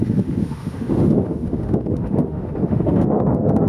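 Wind buffeting the microphone: a loud, uneven low rumble.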